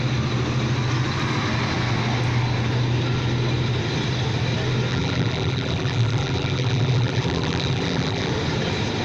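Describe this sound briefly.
Passenger train running along the line, heard from inside the carriage: a steady, unbroken running noise with a constant low hum beneath it.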